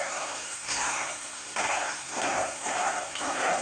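Garlic and whole spices frying in hot oil in a steel kadai, stirred with a metal spatula that knocks and scrapes against the pan now and then. A dog barks a few short times in the background.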